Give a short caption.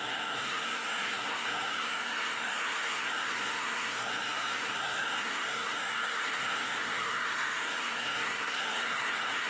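Angle grinder fitted with a wire cup brush running steadily against rusted refrigerator sheet metal, scouring off the rust.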